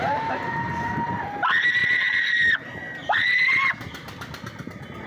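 Riders screaming on a fairground ride: a lower drawn-out scream, then two loud, high, held screams, the first about a second long, the second shorter.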